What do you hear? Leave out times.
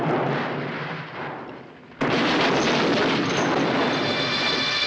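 Film sound of a car tumbling down a dirt hillside.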